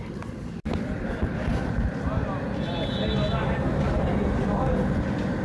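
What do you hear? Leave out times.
Street ambience.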